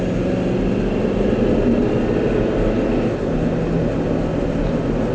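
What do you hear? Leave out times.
Car engine and road rumble heard from inside the cabin while driving.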